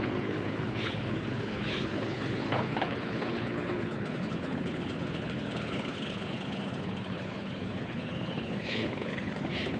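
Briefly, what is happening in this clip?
Street traffic.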